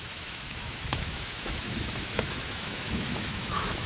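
Steady rain falling, with scattered sharp ticks of single drops close by and a low rumble underneath.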